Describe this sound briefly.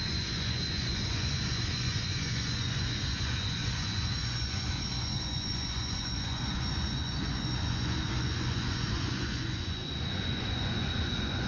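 Jet trainer turbofan engines running, a steady rumbling roar with a sharp high whine held at one pitch.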